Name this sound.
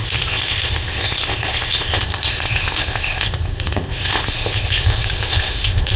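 spray can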